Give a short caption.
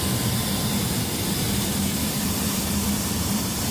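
Steady hum and hiss of laser-cutting machinery running, with a few sharp clicks as thick mild-steel parts are picked off the cut sheet with a magnet.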